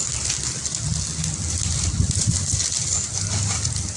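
Small open fire of dry sticks and leaves crackling, with many short, sharp pops and snaps scattered throughout.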